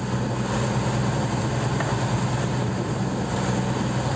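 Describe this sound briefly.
The boat's engine running steadily, a low, even hum that holds the same pitch throughout.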